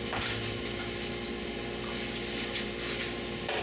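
Steady room hum, with faint handling noises and one sharp knock near the end as something is set down or picked up on a kitchen counter.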